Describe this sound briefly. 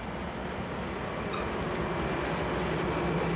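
A train passing at close range, led by a maroon passenger car.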